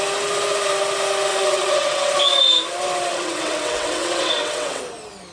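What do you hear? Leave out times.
Handheld power tool running steadily at one pitch while cutting out rivets in a steel vehicle chassis frame.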